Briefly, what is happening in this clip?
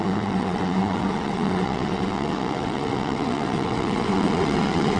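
Heavy diesel goods trucks driving past one after another on a ghat road, their engines growing louder as each one approaches and passes.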